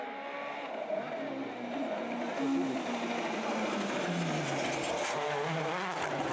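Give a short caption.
Two World Rally Cars' 1.6-litre turbocharged four-cylinder engines at full stage pace, each approaching and passing with revs rising and falling through gear changes.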